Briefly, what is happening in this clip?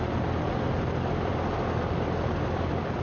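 2016 Armstrong Air 2.5-ton central air conditioner's outdoor unit running.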